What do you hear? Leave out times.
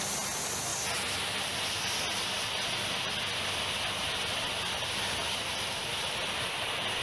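Coffee gravity separator running: a steady rush of air and coffee beans shaking across its vibrating perforated deck, over a low motor hum.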